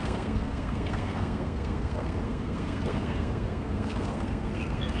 興海漁港, Manzhou Township - Pier area at fishing port
Pier area at fishing port, birds sound, Pier area at fishing port, Fishing boat returns to the dock, tide
Zoom H2n MS+XY
Hengchun Township, 台26線8號, 23 April